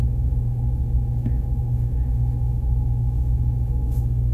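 Steady low background hum, with a faint steady whine over it that stops near the end, and a couple of faint ticks.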